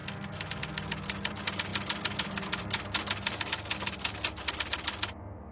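Typewriter keys clacking rapidly and evenly, stopping about five seconds in, with a low steady hum underneath.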